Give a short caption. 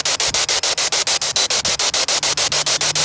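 Spirit box sweeping through radio stations.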